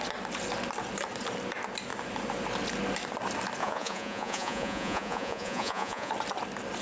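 A utensil stirring a thick mayonnaise-and-yogurt sauce in a bowl, with a quick, uneven run of clicks and scrapes against the bowl.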